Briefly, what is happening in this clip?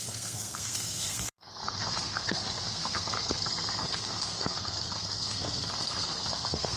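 Kadhi simmering in an iron kadai over a gas burner.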